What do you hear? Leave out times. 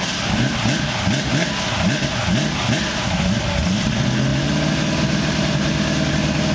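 Ford 351 Windsor V8 with a big cam, Demon carburettor and Flowmaster mufflers, running at idle and being revved.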